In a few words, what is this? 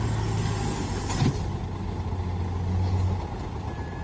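diesel engine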